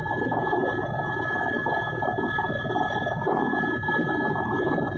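Helicopter heard from inside the cabin while descending to land on a helipad: a steady high turbine whine over the rapid chop of the rotor blades.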